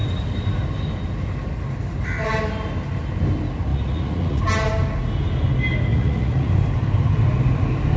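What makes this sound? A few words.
horn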